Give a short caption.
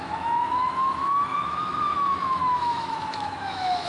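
A siren sounding one slow wail.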